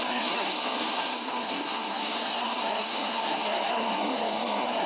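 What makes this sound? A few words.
wind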